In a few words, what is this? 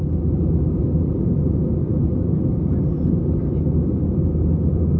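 airplane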